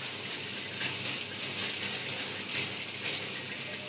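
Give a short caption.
Stainless-steel popcorn seasoning drum rotating, the popcorn tumbling and rustling against the pan and the stirring blade, with a steady high whine.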